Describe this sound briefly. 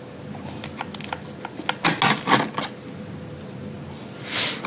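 A 2.5-inch laptop hard drive being handled against the metal drive bracket of a mini PC: scattered light clicks, taps and scrapes.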